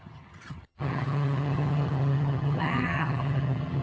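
After an abrupt cut about a second in, a loud, steady low hum fills the indoor space, with one short rising-and-falling voice sound about three seconds in.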